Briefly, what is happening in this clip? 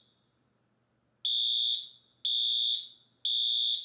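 A building fire alarm sounds loudly in the temporal-three evacuation pattern: three high beeps, a pause.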